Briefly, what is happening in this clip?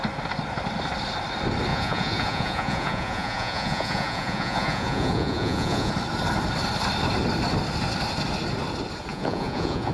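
BR Standard Class 4 2-6-4T tank steam locomotive 80072 passing under steam, its exhaust beats and running gear sounding with the train behind, with wind buffeting the microphone.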